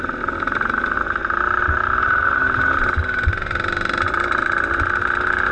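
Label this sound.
dirt bike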